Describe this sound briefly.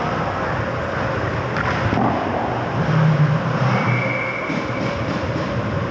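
Ice hockey play close around the goal: skate blades scraping and carving the ice, with frequent short clacks and knocks from sticks, puck and pads over a steady rink hum.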